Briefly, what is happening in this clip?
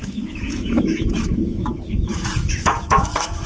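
Domestic chickens clucking.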